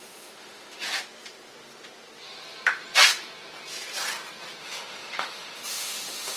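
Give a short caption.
Scattered metal knocks and clicks at the rusted, penetrant-soaked lower control arm bolt of a 1989 Honda Civic.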